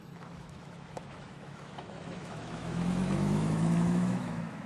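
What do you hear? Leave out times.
A four-wheel-drive vehicle driving past close by.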